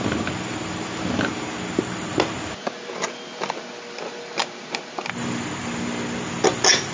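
Scattered light clicks and knocks of metal parts as a shock absorber strut and its coil spring are handled and worked on by hand, with a sharper knock about two seconds in and two loud knocks close together near the end.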